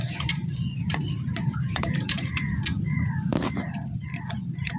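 Irregular sharp clicks and ticks, the loudest about three and a half seconds in, over a low steady rumble, with faint short chirps higher up.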